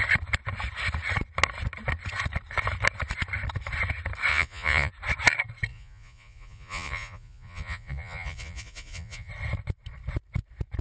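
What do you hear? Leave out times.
Paintball marker firing in irregular volleys of sharp pops, over rumbling and knocking from the marker being handled, heard through a camera mounted on the marker.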